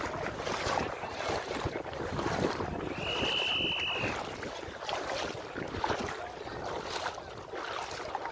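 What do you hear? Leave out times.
Legs wading through knee-deep seawater, a steady rhythmic sloshing and splashing with each stride, with wind buffeting the microphone.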